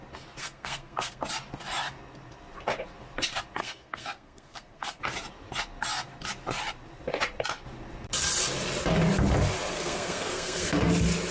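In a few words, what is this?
knife chopping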